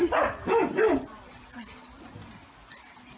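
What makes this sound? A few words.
dog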